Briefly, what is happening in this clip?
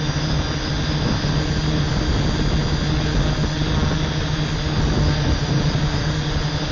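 Six electric motors and 11-inch propellers of a HobbyKing 650X6 hexacopter hovering, a steady propeller drone with whine heard close on the onboard camera.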